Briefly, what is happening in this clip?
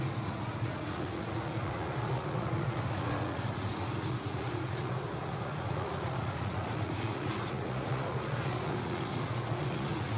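A field of winged sprint cars racing on a dirt oval, their methanol-burning V8 engines running hard in a continuous loud drone.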